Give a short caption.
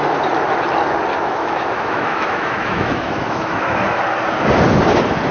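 Distant race boat's engine running at speed, a steady drone across the water.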